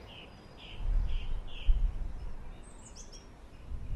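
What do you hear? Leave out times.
Small birds chirping and twittering in short calls and trills.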